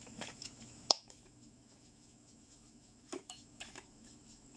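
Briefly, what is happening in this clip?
Hard plastic toys being handled, giving scattered clicks and taps.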